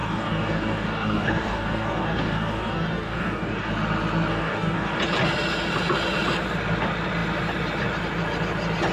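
JCB 3DX backhoe loader's diesel engine running steadily under load while the backhoe arm digs, with a few sharp clanks, the loudest about five and a half seconds in and again near the end.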